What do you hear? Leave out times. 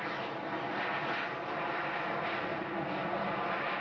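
Airbus A350-1000's twin Rolls-Royce Trent XWB-97 turbofans at takeoff thrust.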